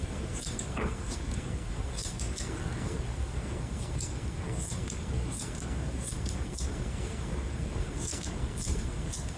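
Steel grooming shears snipping a bichon frise's curly coat: faint, irregular snips, some in quick pairs and clusters, as stray sticking-out tufts are trimmed off.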